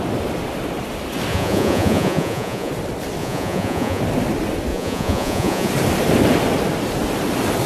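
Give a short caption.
Ocean surf.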